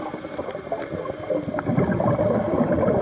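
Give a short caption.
Scuba diver's breathing heard underwater.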